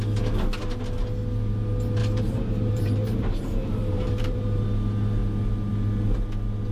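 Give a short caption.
John Deere 200 excavator heard from inside the cab while tracking: a steady diesel engine drone with scattered clanks and clicks.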